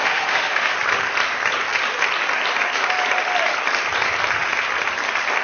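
Audience applauding: many people clapping steadily in a large auditorium.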